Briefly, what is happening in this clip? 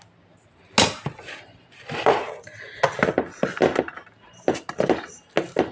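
Tableware clatter as food is handled on a stainless steel plate.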